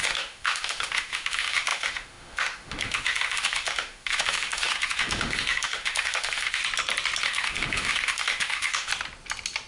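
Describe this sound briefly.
Fast typing on a computer keyboard.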